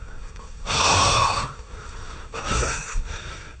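A man breathing out heavily, a loud breathy exhale about a second in, then a fainter breath near three seconds.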